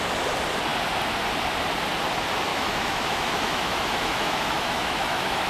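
Steady, even rush of water pouring over a river weir.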